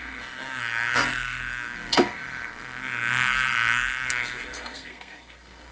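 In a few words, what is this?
fly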